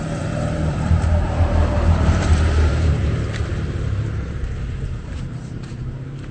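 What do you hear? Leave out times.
An engine passing by.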